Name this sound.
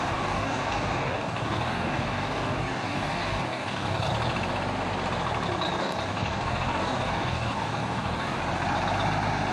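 truck engine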